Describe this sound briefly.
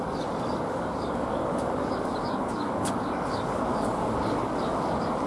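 Distant, steady jet roar of a Dassault Falcon 20's General Electric CF700 turbofans as the aircraft flies away, easing slightly.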